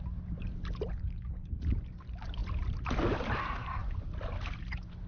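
Water splashing and trickling at the side of a kayak as a caught speckled trout is let go, with a louder splash about two and a half seconds in. Low wind rumble on the microphone and a faint steady hum that stops near the end.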